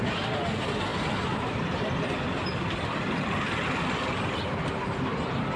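Street traffic noise: vehicle engines running steadily, with a low rumble and indistinct voices in the background.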